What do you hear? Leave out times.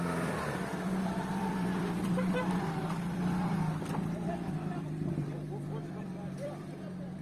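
UAZ off-road vehicle engines labouring through deep mud.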